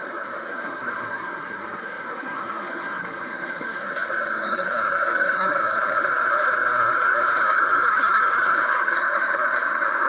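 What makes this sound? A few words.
model train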